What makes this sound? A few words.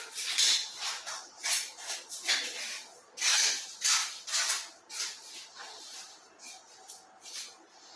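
knife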